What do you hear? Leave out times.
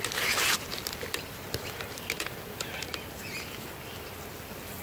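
Gloved hand scratching and rustling through dry straw mulch and loose soil, with scattered sharp crackles of dry straw, while uncovering potato tubers in a garden bed.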